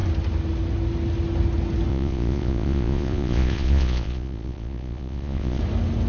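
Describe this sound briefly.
A Scania N230UD OmniCity bus under way, heard from inside the saloon: its Scania DC9 five-cylinder diesel and ZF Ecomat automatic gearbox drone over a deep road rumble.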